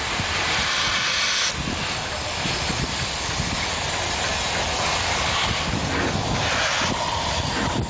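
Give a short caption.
Steam locomotive 6233 Duchess of Sutherland, an LMS Princess Coronation Pacific, moving slowly with loud bursts of steam hiss.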